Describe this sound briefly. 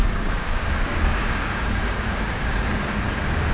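Toyota Hilux ute towing a camper trailer along a gravel track: a steady low rumble of engine and tyres on gravel as it approaches.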